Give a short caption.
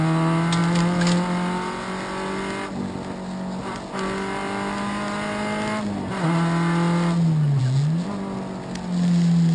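Renault Clio RS rally car's four-cylinder engine heard from inside the cockpit, pulling at high revs with brief lifts of the throttle.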